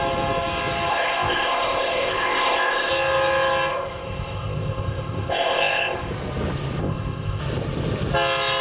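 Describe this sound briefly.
BNSF freight locomotive sounding its multi-chime air horn as it approaches a grade crossing.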